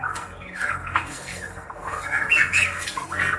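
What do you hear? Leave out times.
A crowd of crated white chickens calling in short squawks and cheeps throughout, with some wing flapping.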